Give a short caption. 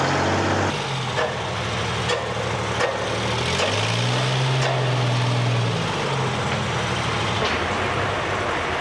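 A crane's heavy engine runs, its pitch rising and falling a few times as it revs while hoisting.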